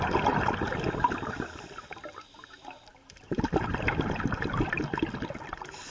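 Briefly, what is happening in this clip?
Scuba diver breathing through a regulator underwater: a short hiss on each inhalation.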